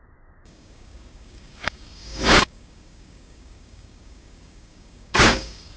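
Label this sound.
arrow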